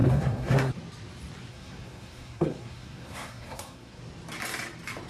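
Plates and cutlery clinking and clattering as dishes are gathered and stacked off a dining table: a sharp knock with a short ring a little after midway, then two quick clusters of clinks. A couple of louder bumps and rustles come in the first second.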